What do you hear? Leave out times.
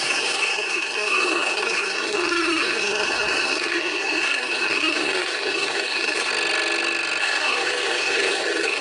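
Scroll saw running with its fine blade cutting a quarter set in a small wooden holder: a steady buzz with a high whine throughout.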